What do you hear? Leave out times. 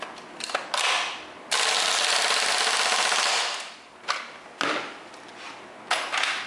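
WE G39C gas blowback airsoft rifle firing.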